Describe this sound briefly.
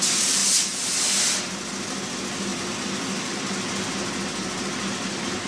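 N scale model trains running on the layout track, a steady small-motor whir with wheel rumble.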